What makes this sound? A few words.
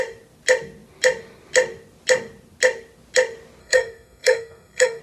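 metronome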